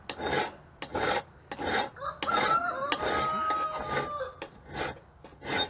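Hand file rasping across the steel of a knife blank held in a bench vise, in even strokes, about three every two seconds, cutting a choil into the still-unhardened blade.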